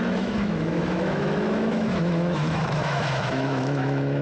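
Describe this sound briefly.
A four-wheel-drive rally car's engine runs at high revs, its pitch climbing and dropping repeatedly with gear changes and throttle lifts. Tyre squeal comes through at times.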